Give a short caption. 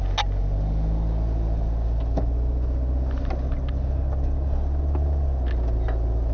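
Mercedes SLK R170's engine with an aftermarket exhaust, heard from inside the cabin, pulling away under light throttle through the automatic gearbox, its low note stepping down in pitch at the shifts.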